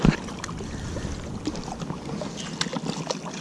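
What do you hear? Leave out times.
Wind noise on the microphone and light handling clicks while a hooked bass is reeled in.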